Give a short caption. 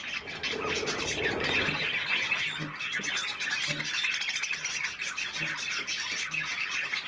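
A flock of budgerigars chattering and squawking all at once, a dense, unbroken warble of many birds calling together.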